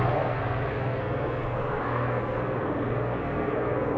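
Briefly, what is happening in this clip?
The four Rolls-Royce Merlin engines of an Avro Lancaster droning as it flies away after a low pass, the sound steadily fading and growing duller.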